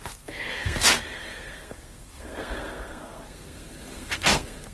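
A man's quiet breathing close to the microphone, with two short sharp intakes of breath, about a second in and again near the end.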